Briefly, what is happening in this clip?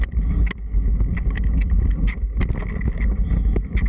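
Wind buffeting a mountain-bike action camera's microphone on a fast downhill run: a loud, steady low rumble, with frequent knocks and rattles from the bike over the rough dirt trail.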